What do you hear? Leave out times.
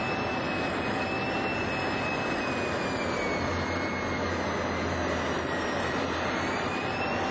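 Jet engine running steadily in flight: a loud, even rush with a high whine that slowly wavers in pitch.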